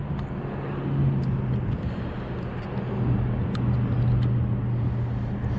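A steady low engine drone that swells a little twice, with a few faint ticks over it.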